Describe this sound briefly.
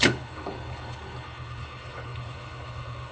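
Steady electrical hum.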